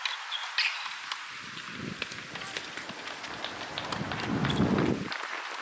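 Outdoor ambience at tennis courts: scattered faint ticks and knocks, with a low rumble that builds from about one and a half seconds in, is loudest near the end and cuts off suddenly.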